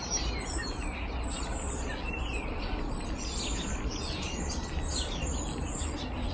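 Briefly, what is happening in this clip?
A flock of birds chirping at once.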